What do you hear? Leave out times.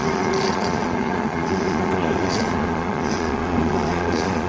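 Marvel Series 8 Mark II vertical band saw running, its blade cutting through a steel angle workpiece: a steady motor hum under a continuous rasping, with light irregular ticks.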